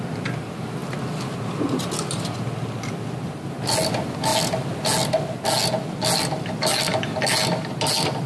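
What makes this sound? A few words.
ratchet wrench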